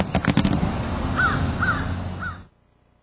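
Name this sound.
bird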